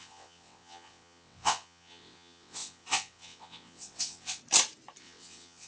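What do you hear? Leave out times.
Hard plastic clicking and knocking as a cordless drill battery pack and charger are handled.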